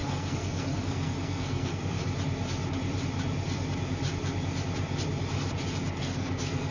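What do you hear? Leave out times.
Airbrush compressor running steadily under the hiss of an airbrush spraying primer.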